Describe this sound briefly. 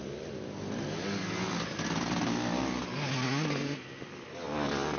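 Vintage dirt bike engines revving as the bikes pass one after another, their pitch rising and falling with the throttle and gear changes.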